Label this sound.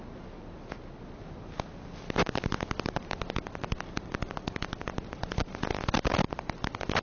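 radio static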